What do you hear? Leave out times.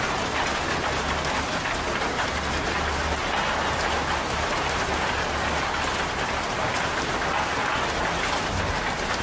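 Steady heavy rain splashing on a surface.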